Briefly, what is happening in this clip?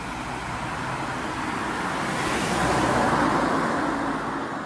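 A car passing on the street.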